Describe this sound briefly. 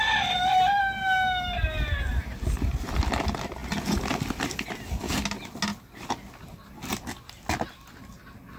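Domestic chickens clucking.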